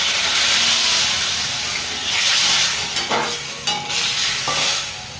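Liquid poured into a hot kadai of radish slices frying in mustard oil sizzles and hisses loudly, then dies down with a second brief swell. Near the end a metal spatula clicks and scrapes against the pan a few times as the mixture is stirred.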